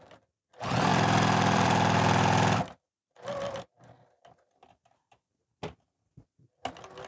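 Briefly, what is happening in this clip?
Juki TL-2010Q domestic sewing machine with a walking foot, stitching a quilting line at speed in two runs.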